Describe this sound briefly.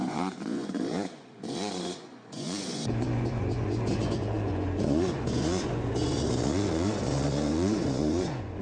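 Suzuki LT500R Quadzilla's 500cc single-cylinder two-stroke engine, breathing through an FMF Fatty pipe and Powercore silencer, revving up and down in repeated throttle bursts as the quad slides on gravel. First heard from beside the road as it approaches.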